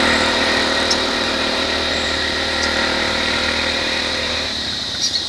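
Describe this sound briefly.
Motor vehicle engines idling steadily over a high, steady insect buzz.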